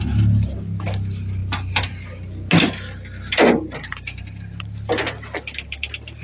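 Clicks and knocks of a metal truck cab door being unlatched and opened and someone climbing into the cab, with two louder knocks about two and a half and three and a half seconds in, over a low steady hum.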